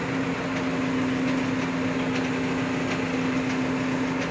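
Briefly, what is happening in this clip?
Truck-mounted crane at work, its truck engine running steadily to drive the hydraulics, with a held mechanical hum, while the boom hoists a balled tree. A few faint ticks sound over it.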